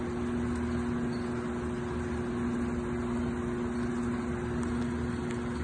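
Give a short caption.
A steady mechanical hum with two held tones over a low, even noise, unchanging throughout, with a few faint ticks.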